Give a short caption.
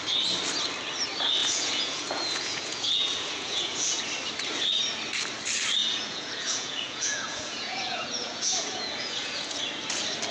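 Small birds chirping, many short high calls repeating throughout over steady outdoor background noise.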